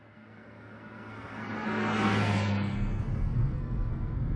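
A whoosh that swells and dies away over a steady low hum, fading in. From about two and a half seconds in, the low rumble of a car driving, heard from inside the cabin.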